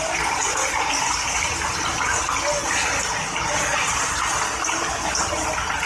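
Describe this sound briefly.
Turmeric-and-salt-marinated chicken pieces shallow-frying in hot oil in a frying pan, being half-cooked: a steady sizzle with many small crackles and pops as the pieces go into the oil.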